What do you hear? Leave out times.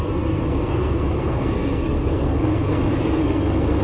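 Diesel locomotives of a Norfolk Southern freight train passing, their engines running loud and steady with a deep hum.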